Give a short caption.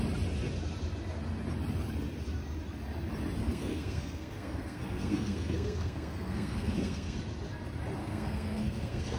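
Freight train's covered hopper cars rolling past close by: a steady rumble of steel wheels on rail.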